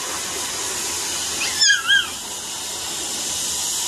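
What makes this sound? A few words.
puppy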